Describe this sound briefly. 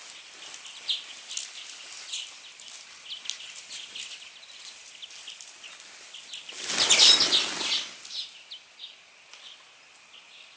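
Small birds at a garden feeder, giving many short, high chirps and clicks throughout.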